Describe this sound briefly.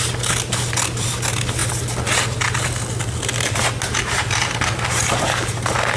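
Small scissors snipping through folded A4 paper: quiet, irregular snips with paper rustling as the sheet is turned, a few snips sharper than the rest.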